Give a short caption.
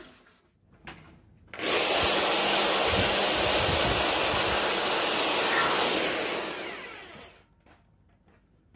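A Bosch electric drill spins a wire cup brush against a bare steel fuse and relay holder, stripping it back to clean metal.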